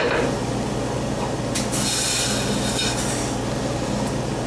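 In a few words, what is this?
skillet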